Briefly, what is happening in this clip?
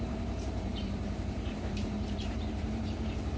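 An engine idling with a steady, fast low throb.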